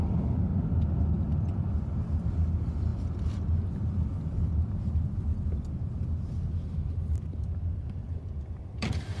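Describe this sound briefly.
Road noise of a moving car heard from inside: a steady low rumble of tyres and engine.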